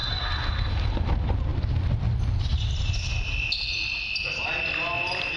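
Basketballs bouncing on a court, with voices in the background and a steady high-pitched tone through the second half.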